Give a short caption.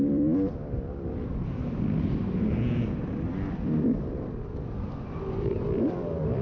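Off-road racing machine's engine revving hard.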